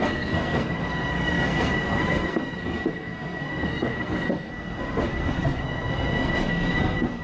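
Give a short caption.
Long Island Rail Road M7 electric multiple-unit train rolling alongside the platform, its wheels clicking over rail joints under a steady rumble.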